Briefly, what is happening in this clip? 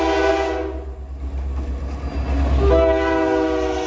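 Locomotive multi-chime air horn sounding a long blast, a short blast and another long blast, over the steady low rumble of a train running on the rails.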